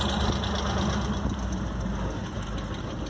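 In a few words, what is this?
pickup truck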